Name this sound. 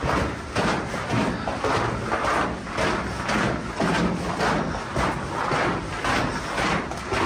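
footsteps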